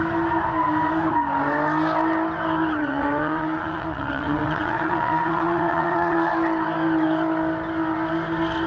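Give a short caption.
A car engine held at high revs while the tyres spin and squeal.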